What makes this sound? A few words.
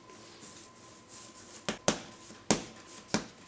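dough handling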